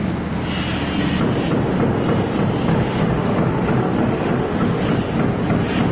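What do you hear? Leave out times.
Steady machine noise with a low hum.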